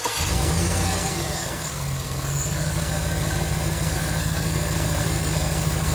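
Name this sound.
truck engine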